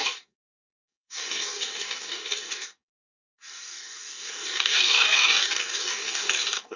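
Water rushing through a partly opened valve into a newly plumbed UV water sterilizer as the system is slowly filled and pressurized, hissing in three bursts; the last is the longest and loudest, swelling about four and a half seconds in.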